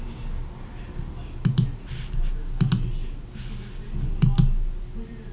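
Computer mouse clicks: three quick double clicks of press and release, spaced a second or more apart.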